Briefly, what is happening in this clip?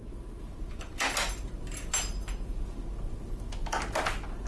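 A bunch of keys jangling against a wooden front door while a key turns in the lock.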